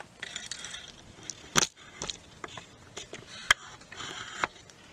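Rustling and scraping of handling, with a loud knock about two seconds in and a sharp click a little before four seconds, as the camera is swung around.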